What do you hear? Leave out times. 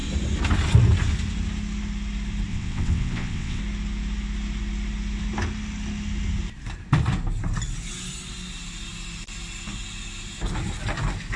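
Refuse truck idling with a steady low hum while its Terberg OmniDEL rear bin lift tips plastic wheelie bins, with repeated knocks and clatters of bins against the lift and bin lids slamming.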